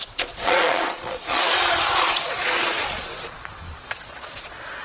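Damp cloth rubbing over the resin drills of a sealed diamond painting: a couple of short wiping strokes, then a longer one lasting about two seconds.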